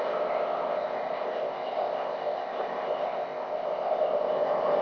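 Electric drive motors and gearboxes of scale RC model trucks running, a steady whirring hum that gets slightly louder about four seconds in.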